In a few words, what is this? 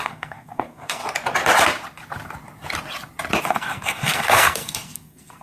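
plastic wrapper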